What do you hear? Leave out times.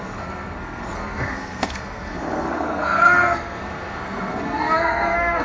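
Domestic cat in heat yowling.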